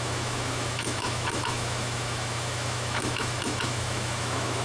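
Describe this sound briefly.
TourBox Neo editing controller's plastic buttons being pressed.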